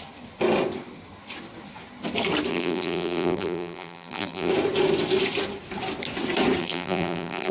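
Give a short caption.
Hands rubbing and wiping across a large round metal tray in several bursts of scraping.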